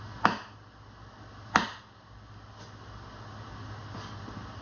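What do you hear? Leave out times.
Hammer blows on a seized John Deere 1010 diesel engine, struck to try to break its stuck pistons free.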